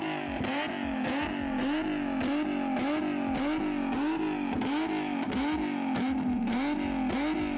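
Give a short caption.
Nissan 370Z's 3.7-litre V6 running through a large aftermarket exhaust.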